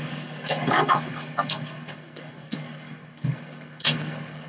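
Close-miked mouth sounds of a person chewing food with the lips closed: irregular wet smacks and clicks, a cluster about a second in and single ones every second or so after.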